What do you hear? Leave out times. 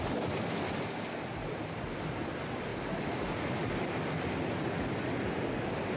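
Sea surf breaking and washing up a beach, a loud steady rush that swells louder a few times as waves come in.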